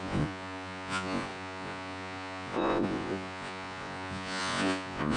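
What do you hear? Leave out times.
Handling sounds on a wooden cutting board and tabletop: a scattering of light knocks and taps as a leek and a kitchen knife are set down and moved.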